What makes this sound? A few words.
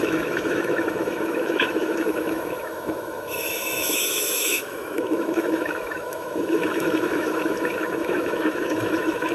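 scuba regulator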